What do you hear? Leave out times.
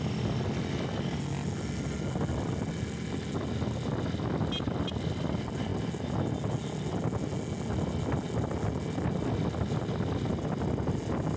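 Motorcycle running on the road, a steady engine and road noise.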